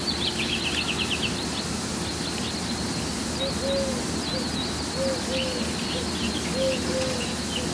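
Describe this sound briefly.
Outdoor birdsong.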